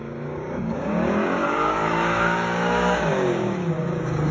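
Car engine accelerating hard: its pitch climbs for about two seconds, holds, then drops off a little after three seconds in, over a steady rushing hiss.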